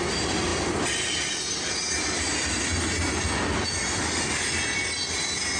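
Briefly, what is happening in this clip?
Loaded railroad tank cars of a long freight train rolling past close by: steel wheels squeal against the rail on the curve over a steady rumble.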